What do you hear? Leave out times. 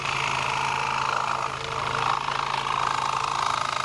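A 16-inch scroll saw running, its blade cutting through black plastic holster sheet with a steady hum.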